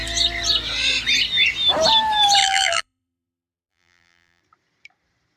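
Wolf howling in long, smooth drawn-out glides, one sliding down and then a second rising and falling, with birds chirping around it. The sound cuts off abruptly about three seconds in.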